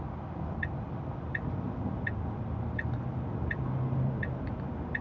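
Tesla Model 3 turn-signal indicator ticking in the cabin, about three ticks every two seconds, with the left signal on while the car waits in the turn lane. A low steady cabin hum lies under it.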